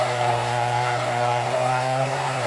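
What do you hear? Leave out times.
Petrol two-stroke chainsaw running at full throttle while cutting lengthwise through a large log.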